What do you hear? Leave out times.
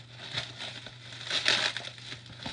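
Packaging being handled, most likely plastic wrap.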